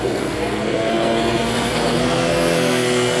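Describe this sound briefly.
Dodge Ram pickup's Cummins straight-six diesel at full throttle pulling a weight-transfer sled, engine running loud and steady.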